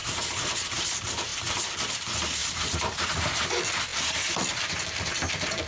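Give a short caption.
Torx screwdriver undoing a small screw from a washing machine's front plinth area: soft, continuous scratchy rubbing with a couple of light clicks.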